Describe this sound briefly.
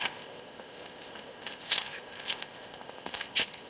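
A hatchet chopping and splitting firewood on a chopping block: about five sharp chops.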